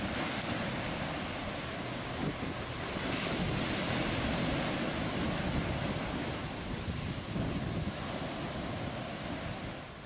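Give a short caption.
Rough sea surf breaking and washing, with wind buffeting the microphone.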